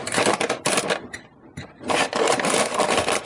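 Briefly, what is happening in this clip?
Stainless steel measuring cup pressing and scraping buttered biscuit crumbs into a parchment-lined cake tin.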